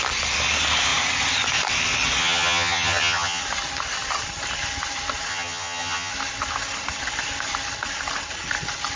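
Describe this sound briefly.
Small 6–12 V DC motors whirring as a model bucket wheel excavator's wheel scrapes into sand.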